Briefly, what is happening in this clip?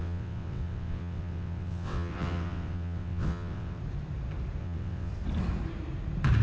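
Basketball bouncing on a hardwood gym floor and being caught during a shooting drill.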